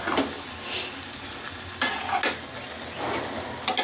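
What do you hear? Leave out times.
A flat metal spatula stirring potatoes and fenugreek greens in a metal kadai, with irregular scrapes and clinks against the pan over a low sizzle of the cooking greens.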